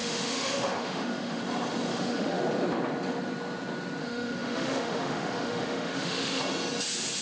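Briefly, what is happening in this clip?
Sawmill head rig running.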